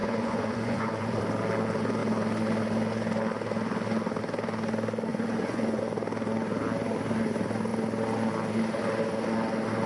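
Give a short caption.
Sikorsky S-76A helicopter running with its main and tail rotors turning while it taxis backwards: a steady multi-tone drone from its twin turbine engines and rotors, over a thin high turbine whine.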